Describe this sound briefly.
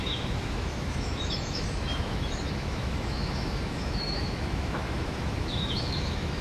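Small birds chirping and singing in short, scattered calls throughout, over a steady low background rumble.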